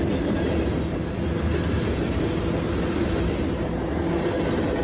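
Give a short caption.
Union Pacific manifest freight train's tank cars rolling past close by, a loud steady rumble of wheels on the rails.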